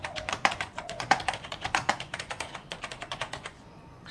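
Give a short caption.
Typing on a computer keyboard.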